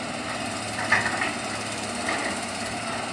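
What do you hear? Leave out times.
Excavator diesel engine running, with intermittent knocks and clanks.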